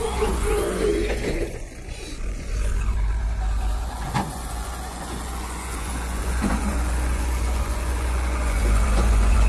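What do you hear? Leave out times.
Cat 424B backhoe loader's diesel engine running and rising and falling under load as the loader bucket works the soil.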